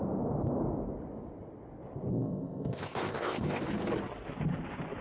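Thunder from an overhead thunderstorm: a rolling rumble with one sharp crack about a second in. A loud hiss joins about halfway through and fades toward the end.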